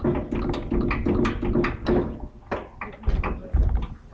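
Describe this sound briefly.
Quick metal clicks, knocks and scrapes from hand work on a portable band sawmill's blade housing while the band blade is being taken off.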